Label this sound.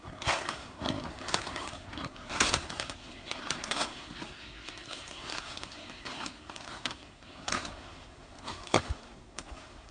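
footsteps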